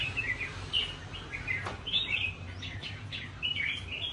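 Caged red-whiskered bulbuls chirping and calling: a busy run of short whistled notes from several birds, some overlapping.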